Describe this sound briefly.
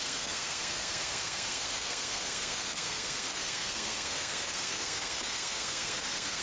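Loud, steady hiss of static, like white noise, that does not change at all.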